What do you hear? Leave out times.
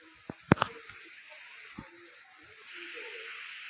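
Outdoor ambience by water.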